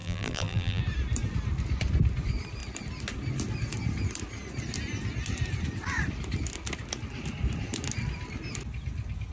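Birds chirping and calling, with many short sharp clicks scattered through and a low rumble underneath.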